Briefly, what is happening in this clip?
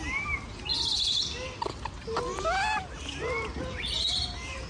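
Newborn macaque giving short, arched coo calls over and over, some higher and some lower in pitch.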